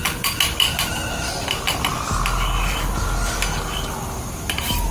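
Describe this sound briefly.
A metal utensil clinking against a small metal cup while flour batter is stirred.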